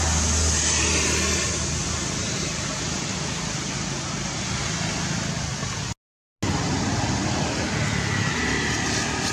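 Steady outdoor background noise: a low rumble under an even hiss. It cuts to silence for about half a second some five and a half seconds in, then resumes.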